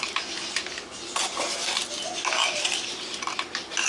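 A plastic measuring spoon scooping baking powder from a can, scraping and clicking against the can's rim in a string of small, irregular clicks and short scrapes.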